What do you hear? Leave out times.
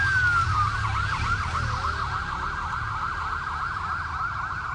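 Several police vehicle sirens sounding at once, with overlapping wails and rapid yelp sweeps over the low rumble of vehicle engines.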